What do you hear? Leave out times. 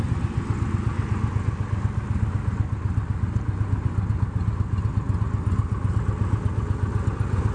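Yamaha V-Star 250's air-cooled 248 cc V-twin idling with an even, fast pulse.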